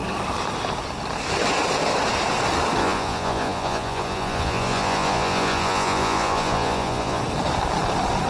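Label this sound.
surf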